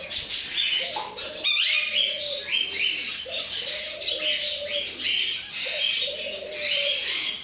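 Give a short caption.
Many caged canaries and other small finches chirping and twittering continuously.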